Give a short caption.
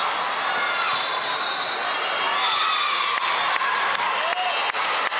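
Loud, constant din of a busy multi-court gym during volleyball play: many overlapping voices and shouts, with the thuds of volleyballs being hit.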